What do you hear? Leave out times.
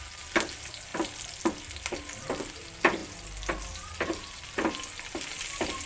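Red chilies, shallots and garlic sizzling in hot oil in a non-stick frying pan.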